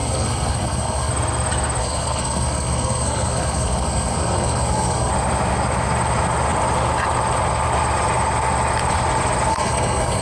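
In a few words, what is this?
ambience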